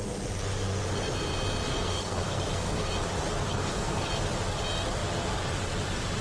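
Pilatus Porter's engine and propeller running loud and steady, heard from a camera outside on the wing strut, with air rushing past as the plane lands and rolls out on a grass airstrip.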